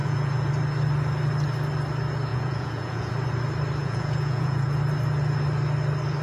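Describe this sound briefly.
Tap water pouring in a steady stream into a pot of stew, a continuous low rumble with splashing noise over it.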